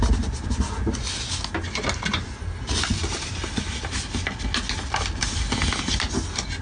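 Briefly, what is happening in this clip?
Sheet of paper being folded by hand, its creases pressed flat: irregular rustling with many short sharp crackles and taps.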